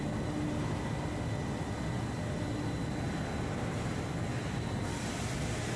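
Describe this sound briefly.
Steady industrial machinery noise of a steel pipe mill line: steel strip running off the coil through guide rollers and winding around a horizontal spiral accumulator, with a thin constant whine over the rumble and hiss.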